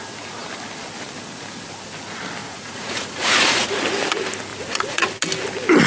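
Walther Century break-barrel .177 spring air rifle being cocked: after a quiet start, a rushing scrape as the barrel goes down, several sharp clicks, and a heavy clunk near the end.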